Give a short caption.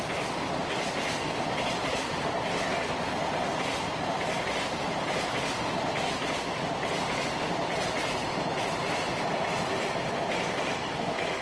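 Freight train passing at speed.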